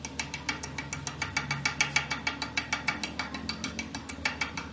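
Rapid, even metal-on-metal taps, about seven or eight a second, as a steel chipping tool knocks slag off fresh weld built up on the end of a truck axle tube.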